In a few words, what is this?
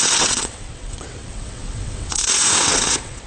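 welding arc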